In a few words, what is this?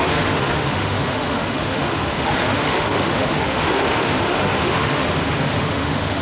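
river water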